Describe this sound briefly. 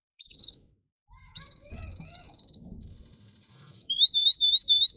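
Domestic canary singing: a few short high phrases.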